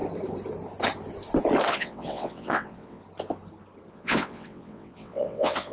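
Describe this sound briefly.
Cardboard box flaps and plastic wrapping rustling and crinkling as packed items are pulled out by hand: irregular sharp crackles with short pauses between.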